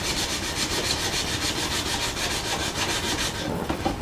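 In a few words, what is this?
wood rubbing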